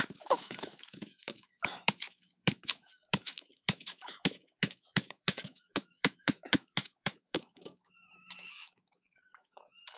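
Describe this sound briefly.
Irregular sharp knocks and cracks with stretches of rustling and tearing, from a green coconut being struck and its husk torn open by hand.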